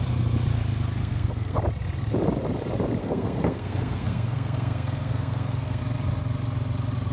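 ATV engine running steadily under way across rough ground, a constant low hum, with a short burst of rattling noise about two and a half seconds in.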